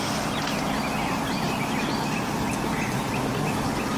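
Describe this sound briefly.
Feral hogs grunting as they feed.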